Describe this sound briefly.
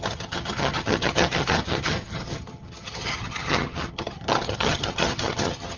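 A bread knife sawing through a crusty loaf on a wooden board, its crust crackling in repeated strokes.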